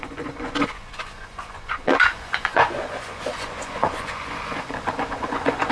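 Hand handling of sander parts as the aluminium impeller-and-rotor assembly of a Festool ETS 150/3 EQ is fitted into its plastic air-intake housing: light rubbing and tapping, with two sharp knocks about two seconds in, less than a second apart.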